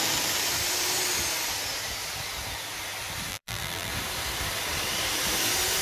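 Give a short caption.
Corded electric drill boring into a wall. The motor speeds up with a rising whine and runs under load with a dense grinding noise.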